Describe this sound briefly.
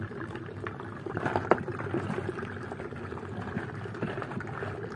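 Steady trickling, pouring water, with a scattered scatter of small clicks and taps over it.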